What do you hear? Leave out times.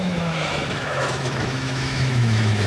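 Engine of a Volvo 900-series saloon rally car revving hard on a gravel stage, its pitch climbing and dropping through gear changes.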